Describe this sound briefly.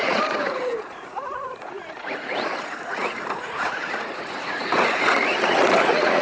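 Electric radio-controlled short-course truck driving over rough ground: a steady crunch of tyres on dirt, with the motor's whine falling in pitch a couple of times as it slows.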